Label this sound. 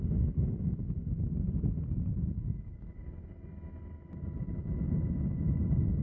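wind rumble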